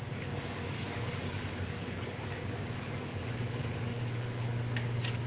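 Steady low electrical hum, getting a little louder about three and a half seconds in, with a few light clicks near the end.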